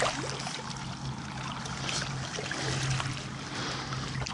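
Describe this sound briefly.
Lake water lapping and trickling, with scattered light clicks and a steady low hum underneath.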